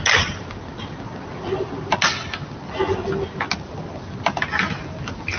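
About half a dozen faint, scattered clicks from working a computer mouse and keyboard, over quiet room tone.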